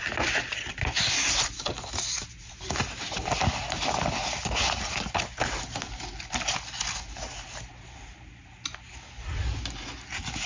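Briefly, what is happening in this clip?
Paper money and envelopes being handled: banknotes pulled out, flipped and counted.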